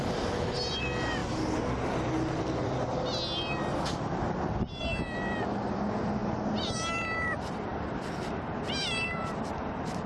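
Young kitten meowing four times, high-pitched, distressed cries a couple of seconds apart, over a steady rush of highway traffic.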